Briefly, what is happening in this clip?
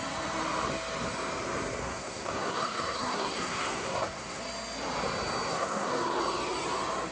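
Queen Made corded handheld stick vacuum cleaner running at full suction, with a steady motor whine over a rush of air that swells and dips as its floor nozzle is pushed back and forth over a shaggy carpet, sucking up scraps of paper.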